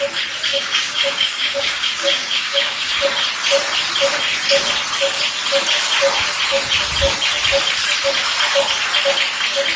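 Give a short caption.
Birds calling over a steady rapid high trill.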